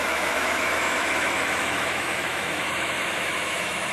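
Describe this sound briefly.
Chizu Express HOT3500-series diesel railcar passing close by: its diesel engine and wheels on the rails make a steady rumble.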